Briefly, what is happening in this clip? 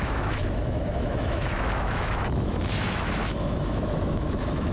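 Steady wind rush buffeting the microphone over the hum of a moving vehicle, with a faint steady engine tone underneath.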